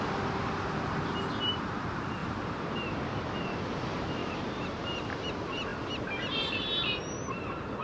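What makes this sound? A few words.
ocean waves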